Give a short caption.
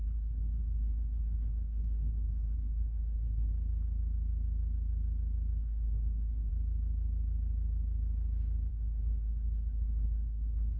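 Safari game-drive vehicle's engine idling, a steady low rumble that holds even throughout, with a few faint clicks.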